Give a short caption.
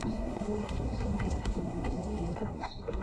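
Kitchen knife chopping vegetables on a wooden cutting board.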